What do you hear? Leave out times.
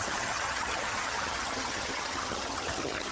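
Small, shallow mountain creek running and babbling over rocks, a steady rushing, with a few soft thumps now and then.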